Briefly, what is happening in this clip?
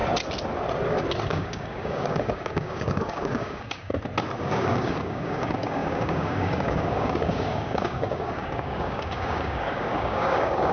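Skateboard wheels rolling over concrete, with sharp clacks of the tail popping and the board landing again and again as the skater ollies in a row.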